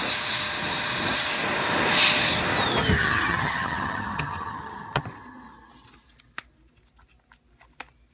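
Electric hot-air blower running with a steady rushing whine, then switched off about two and a half seconds in, its fan winding down with a falling pitch and fading out over the next few seconds.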